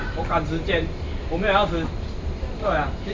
綠屋小鑽, 桃米里 - In the small restaurant
In the small restaurant, Traffic Sound